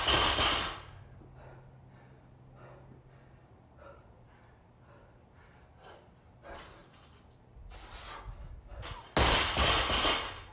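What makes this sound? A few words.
barbell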